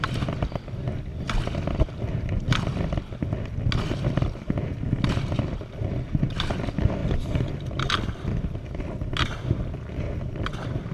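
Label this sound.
paddle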